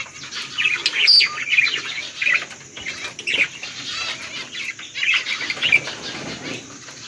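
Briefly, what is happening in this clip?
A flock of budgerigars chirping, short high calls overlapping throughout.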